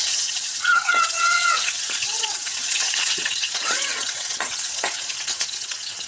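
Chopped onions frying in hot oil in a kadai: a steady sizzle, with the scattered clicks and scrapes of a metal ladle stirring them.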